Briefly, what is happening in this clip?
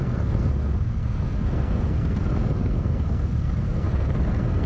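Single-seat turbine-powered experimental helicopter, an Eagle R&D design, in cruise flight, heard from its cockpit: a steady, unchanging mix of rotor and turbine engine noise.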